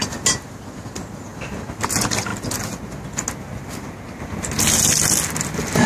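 Water splashing in a cast-iron kazan as it is rinsed by hand, with scattered small knocks and one louder rush of water about two-thirds of the way in.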